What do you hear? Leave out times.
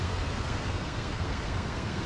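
Steady rush of ocean surf breaking and washing up the beach.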